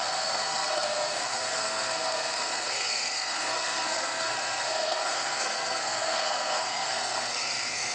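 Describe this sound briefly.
Small student-built benchtop lathe (MIT 2.72) running under cut: the spindle motor hums steadily with a constant tone while the tool turns a metal workpiece. The cutting noise shifts a little as the tool is fed by hand.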